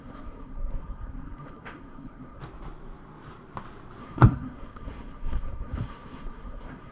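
Shrink-wrapped cardboard trading-card boxes being pulled from a stack, slid and set down on a table: rubbing and scattered soft knocks, with one heavier thud about halfway through.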